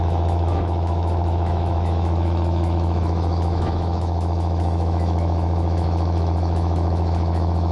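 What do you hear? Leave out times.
Boat engine running steadily at constant speed, with a strong deep hum.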